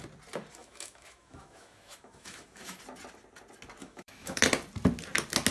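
Plastic wrapping crinkling and cardboard packaging rustling as hands handle it, in scattered short crackles. After a brief break, the crackling turns denser and louder for about a second and a half near the end.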